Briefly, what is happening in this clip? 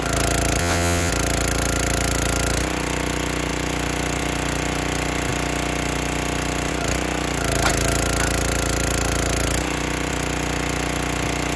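Small gasoline engine of a 32-ton Performance Pro log splitter running steadily.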